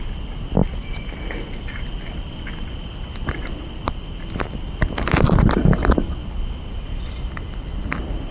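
A nylon gill net being untangled by hand on dry leaf litter: scattered light clicks, then a short burst of rustling and crackling about five and a half seconds in. A steady high drone of forest insects runs underneath.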